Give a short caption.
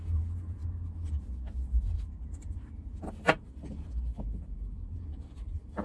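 Small steel chainsaw clutch parts (clutch shoes and springs) and tools clicking and scraping on a wooden workbench as they are handled. There are a few light knocks.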